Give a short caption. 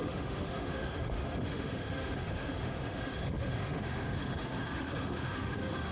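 A drilling rig's engine running steadily at a water-well drilling site.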